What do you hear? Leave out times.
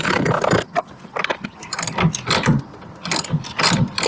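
Hand work on plastic air-intake ducting and its fittings in an engine bay: scattered clicks, taps and knocks of plastic and metal parts.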